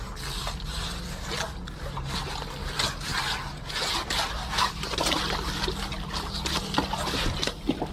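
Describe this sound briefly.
Wet scraping, crackling and dripping as a freshly caught octopus or squid is handled, over a low steady hum.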